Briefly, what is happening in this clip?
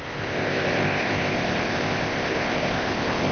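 Ocean surf breaking on a sandy beach.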